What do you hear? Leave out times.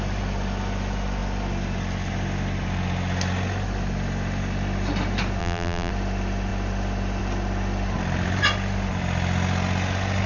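John Deere compact tractor's diesel engine running steadily while the front-end loader is maneuvered, its engine note shifting several times, with a few sharp knocks.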